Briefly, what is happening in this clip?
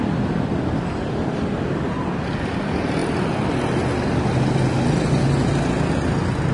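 Steady road traffic noise of cars and motorbikes on a busy city street, heard from a moving electric kick scooter, with a few vehicles swelling and fading as they pass.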